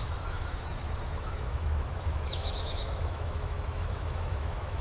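Small songbirds calling in a forest: a quick run of about seven high repeated notes about a second in, then short sliding high calls, over a low steady rumble.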